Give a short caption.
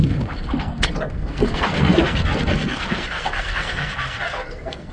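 Water lapping and trickling against the hull of a drifting boat over a steady low rumble.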